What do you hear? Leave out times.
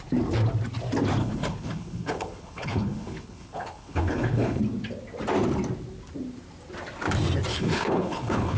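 Irregular knocks, clicks and handling noises of fishing gear on a boat deck while a live bait is rigged, over a low, uneven rumble.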